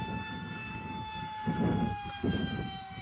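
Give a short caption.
Funjet RC plane's HXT 2845 2700kv brushless motor on a 4S pack spinning an APC 5x5 propeller: a high-pitched whine. Its pitch swoops up sharply and slides back down several times as the plane passes and the throttle changes. There are stretches of low rumbling noise on the microphone.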